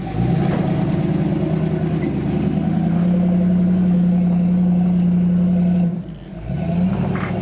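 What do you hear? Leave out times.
A 1974 Jeep Cherokee's carbureted AMC 401 V8 running slowly at low revs as it crawls over dirt.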